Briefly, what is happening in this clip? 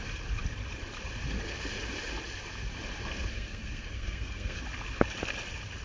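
Water rushing along the hull of a Hobie catamaran under sail, with wind buffeting the microphone as a low rumble.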